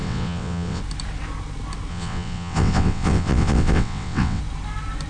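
Computer keyboard being typed on, a quick burst of keystrokes about two and a half seconds in, over a faint steady hum.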